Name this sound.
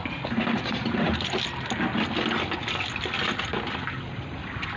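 crab trap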